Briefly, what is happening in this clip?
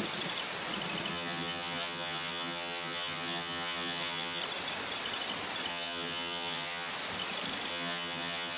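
Crickets chirping in a steady, high-pitched trill.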